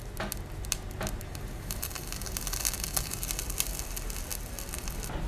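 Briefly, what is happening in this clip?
Tiny meat patty sizzling in hot oil in a miniature frying pan, crackling with many small pops.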